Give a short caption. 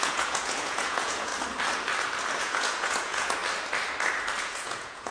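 Small audience applauding.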